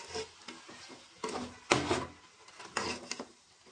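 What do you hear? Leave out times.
A metal spoon stirring fenugreek leaves and potatoes in a metal cooking pot. It scrapes and clicks against the pot's sides and bottom in uneven spells, with short quieter pauses between.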